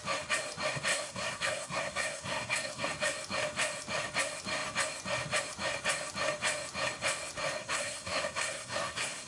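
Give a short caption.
A 2-inch scale Fowler A7 traction engine model running steadily, its cylinder exhaust beating in an even, unbroken rhythm. The engine runs without rattling now that its piston rod gland has been repacked, its small end bearing adjusted and its crosshead slipper shimmed.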